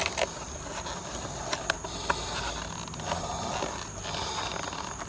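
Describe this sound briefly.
Fingers picking and pulling at the worn-through rubber sole of a boat shoe, which is breaking apart in chunks, giving scattered small crackles and clicks over a low steady hum.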